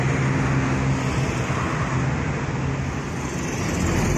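Diesel engine of a coach bus running steadily among passing road traffic; about four seconds in, a deeper engine sound builds and grows louder as the bus starts to move off.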